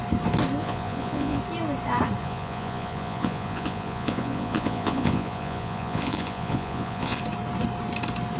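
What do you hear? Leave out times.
Ratchet wrench clicking as a bolt through a plastic wagon bed is tightened.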